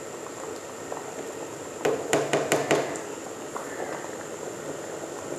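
Pan of lobia (bean curry) bubbling on the boil, faint and steady. A short run of sharp clicks comes about one and a half seconds in.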